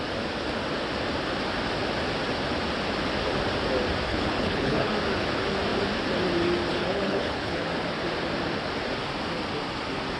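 Heavy rain falling, a steady, even hiss of downpour that does not let up.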